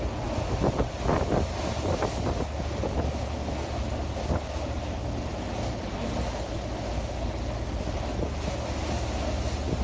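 Wind buffeting the microphone over the rush of water and the steady low drone of a party boat's engine under way, with a few louder buffets between about a half and two seconds in. The sound cuts off abruptly just before the end.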